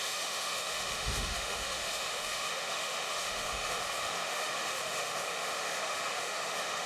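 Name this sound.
hand flare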